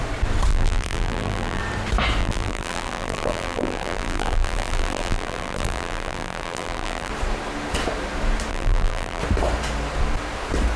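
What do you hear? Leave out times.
Leather being hand saddle-stitched with two needles: irregular clicks and taps of the needles and the leather being handled, with thread drawn through the punched stitching holes.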